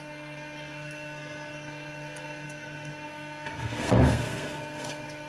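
Steady electrical hum, then about three-quarters of the way through a single loud knock as a wooden cutting board is set down on the kitchen counter, with a lighter knock near the end.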